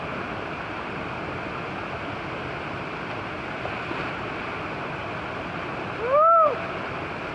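Waterfall and stream water rushing steadily. About six and a half seconds in comes a short, loud call that rises and then falls in pitch.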